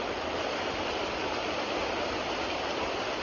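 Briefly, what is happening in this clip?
Steady rushing of a swollen, fast-flowing river, an even noise with no breaks.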